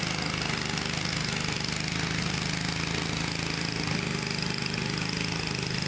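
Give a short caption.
1962 Snow Bird S-262 snowblower's engine running steadily while the machine throws snow.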